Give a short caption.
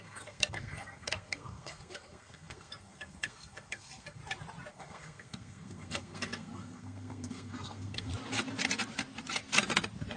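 Scattered light clicks and taps of metal parts being handled on a small grinding machine.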